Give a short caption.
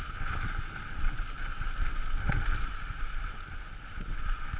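Mountain bike rolling fast down a dirt singletrack: a rumble of tyres and frame rattle under wind noise on the camera microphone.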